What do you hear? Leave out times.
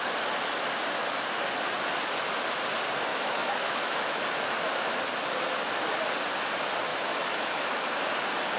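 The Horcones River rushing over rocks and small cascades: a steady, unbroken wash of water noise.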